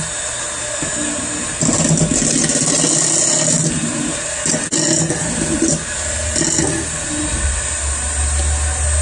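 Old-fashioned electric hand mixer running, its beaters whirring through cream cheese and sugar in a glass bowl. It gets louder about one and a half seconds in for a couple of seconds, and there are a few short louder bursts around the middle.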